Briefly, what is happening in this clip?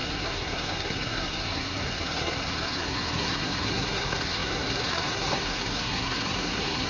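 Small DC electric motor running steadily, driving a miniature water pump by belt, a continuous hum with water pouring from the pump's spout into a small tank.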